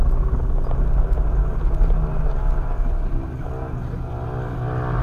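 Off-road vehicle's engine running with a steady low rumble, heard from inside the cab; it eases off a little about three seconds in and builds again near the end.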